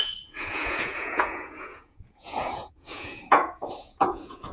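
Scuffing noise, then a few short, light knocks and clicks as a chisel is worked into the bolt holes of a steel truck frame rail to pull them into alignment.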